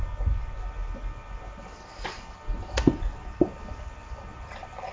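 Room tone with a faint, steady high-pitched electrical whine, broken by a few short knocks and handling noises about halfway through.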